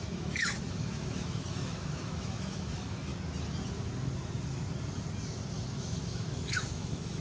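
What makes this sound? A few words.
animal call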